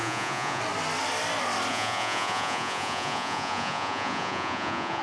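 Two drag-racing cars accelerating hard down the strip after launching from the line. Their engine notes climb and drop back repeatedly as they shift gears.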